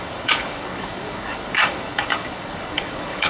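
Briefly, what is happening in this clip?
Irregular sharp clicks and taps of small parts being handled: a brass antenna connector, its nut and washer being fitted and adjusted in a hard plastic drone remote-controller shell.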